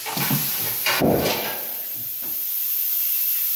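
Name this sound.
paint sprayer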